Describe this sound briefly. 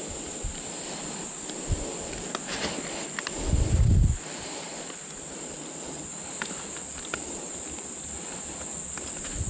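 Steady high-pitched drone of insects calling, with a few footfalls and rustles through brush and dead leaves.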